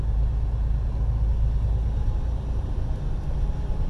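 Steady low drone of a Freightliner Cascadia semi truck's diesel engine and road noise heard inside the cab, cruising slowly in eighth gear under adaptive cruise control.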